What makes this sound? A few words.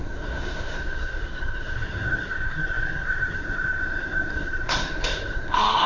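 falling object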